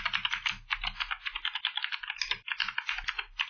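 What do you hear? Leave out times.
Typing on a computer keyboard.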